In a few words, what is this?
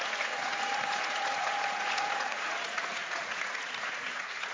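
audience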